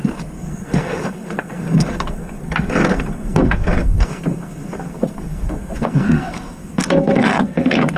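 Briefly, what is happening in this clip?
Irregular mechanical clicks and clanks from a hydraulic floor jack being worked to raise the rear suspension and press a new coil spring into its seat.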